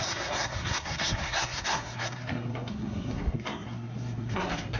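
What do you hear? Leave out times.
A knife rasping and scraping through meat and fat on a hanging beef carcass, in a run of strokes.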